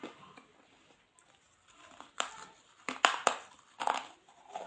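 A person biting and chewing a crisp, crunchy snack held in the fingers: a few faint crunches at first, then several loud, sharp crunches in the second half.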